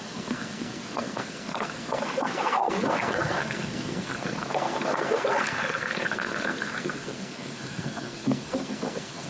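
Canoe paddle strokes in river water. A cluster of small splashes and drips comes about two seconds in, a longer swish of water follows a few seconds later, and a few more drips come near the end.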